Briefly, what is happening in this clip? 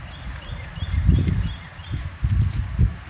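Footsteps swishing through grass and leaf litter on a woodland path, while a bird calls a few times in short series of evenly repeated high notes.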